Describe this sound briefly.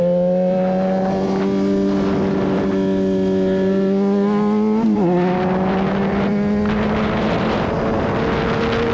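Yamaha motorcycle engine running under way, heard from the rider's seat, its note slowly falling and rising with the throttle.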